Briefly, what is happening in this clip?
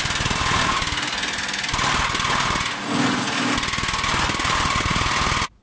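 Jigsaw cutting a thin stainless steel sheet, fed slowly along a straight line; pretty noisy.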